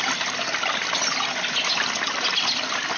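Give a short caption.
Water trickling steadily, with birds chirping in short runs of quick notes a few times; the chirps are the loudest sounds.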